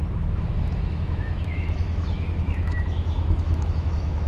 fourth pond, piramida, maribor - almost inaudible stream spring poema
Maribor, Slovenia, 14 April 2014